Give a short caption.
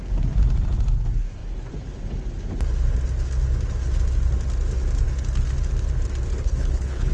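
Car interior noise while driving on a wet road in rain: steady low road and engine rumble with tyre hiss and rain on the windshield.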